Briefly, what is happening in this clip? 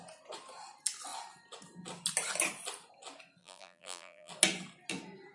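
A man slurping and chewing mouthfuls of fried chow noodles close to the microphone: irregular wet smacking and slurping, with a few sharper clicks such as a fork on the plate.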